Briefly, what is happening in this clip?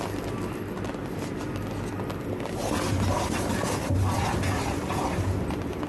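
Spatula stirring and pressing thick coconut mithai paste as it fries in ghee in a metal pan: irregular soft scrapes and taps against the pan.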